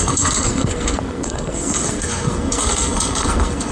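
Light, irregular clicks and rattles of small plastic Lego pieces being handled, played back through a tablet speaker.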